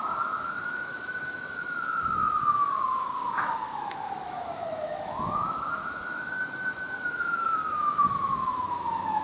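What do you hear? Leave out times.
Siren wailing.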